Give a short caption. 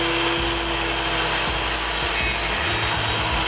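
Homemade table saw, an old Soviet-made angle grinder with a 150 mm blade mounted under the table, running steadily and cutting through OSB board. The motor's whine shifts in pitch several times as the blade takes and loses load.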